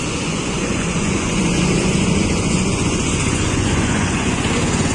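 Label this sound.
floodwater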